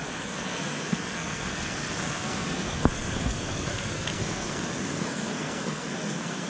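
Steady rushing wash of sea surf, with a few faint clicks.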